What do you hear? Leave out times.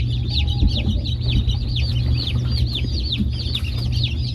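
Many young chicks peeping all at once, a constant overlapping stream of short high cheeps, over a steady low hum.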